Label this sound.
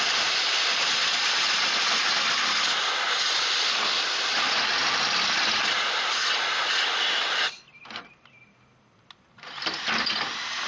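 drill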